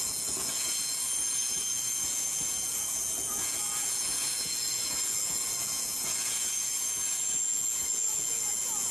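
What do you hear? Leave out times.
Southeastern Class 395 high-speed electric multiple unit running slowly along a curved platform, with a rolling rumble and a steady high-pitched squeal from its wheels.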